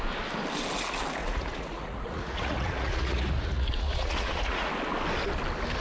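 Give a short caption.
Wind buffeting the microphone in gusts, over a steady rush of sea washing against the reef edge.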